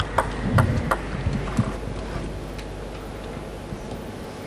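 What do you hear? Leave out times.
Table tennis ball clicks in a quiet arena: a few scattered bounces early on.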